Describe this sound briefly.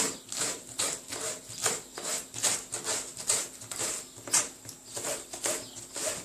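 Knife slicing sivri green peppers on a perforated plastic tray.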